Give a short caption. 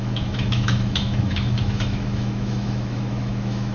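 Computer keyboard typing.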